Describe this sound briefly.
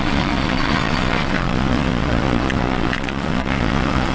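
David Brown Speedback GT's supercharged 5.0-litre V8 idling steadily, with no revs.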